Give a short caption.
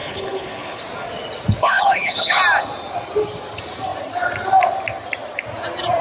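Youth basketball game on a hardwood court: a basketball being dribbled and bounced, sneakers squeaking on the floor, and players and spectators calling out, all echoing in a large gym.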